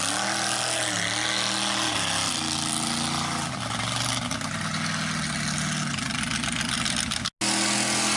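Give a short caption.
Lifted Toyota Tacoma mud truck's engine held at high revs while its oversized tires spin and throw dirt.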